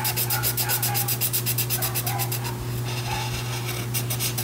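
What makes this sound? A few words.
pencil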